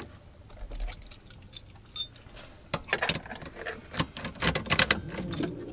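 Irregular plastic clicking and rattling as the dashboard fog-light push-button switch of a 1995 Honda Civic EX is pressed on and off repeatedly, with a cluster of quick clicks in the middle. A faint steady hum comes in near the end.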